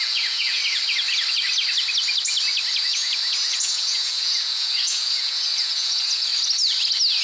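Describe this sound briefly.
Insects keep up a steady high drone.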